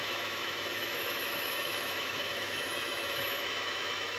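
Mini milling machine running steadily as a small No. 43 drill bit drills the pin hole through the crosshead: an even mechanical whir. A faint high whine wavers and dips in pitch about halfway through.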